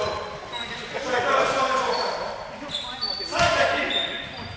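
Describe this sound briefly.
Basketball game on a wooden gym court: a basketball bouncing.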